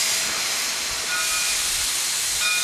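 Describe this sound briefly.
Loud, steady hiss of steam blowing from the open cylinder cocks of a small 0-6-0 steam locomotive as it starts slowly away. A faint ringing tone comes and goes on and off.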